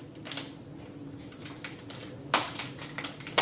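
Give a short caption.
Small tools and parts being handled on a tabletop.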